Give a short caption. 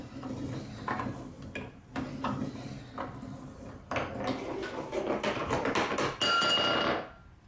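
Hand-cranked Trix Track staircase marble lift clacking irregularly as its plastic steps push a marble upward.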